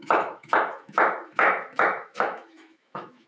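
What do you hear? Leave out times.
Kitchen knife chopping calabacitas (zucchini) into cubes on a wooden cutting board.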